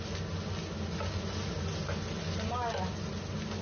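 Fried rice being stir-fried in a nonstick pan: a spatula scraping and turning the rice, with a light sizzle and a few short scrapes, over a steady low hum.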